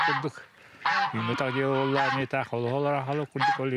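Domestic geese honking, mixed with a man's voice talking.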